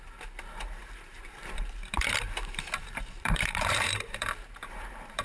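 Zero MX electric dirt bike bashing over rocks and through brush on a steep rutted climb: crunching and knocking, with two loud bursts of clattering impacts about two and three and a half seconds in.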